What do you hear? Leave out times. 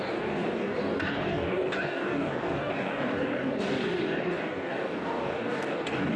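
Background chatter in a large hall, with several sharp metallic clinks of steel barbell collars and plates, a few of them ringing briefly.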